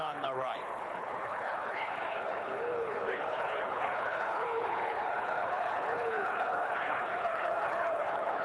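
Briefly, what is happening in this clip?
Boxing arena crowd: a steady din of many overlapping voices.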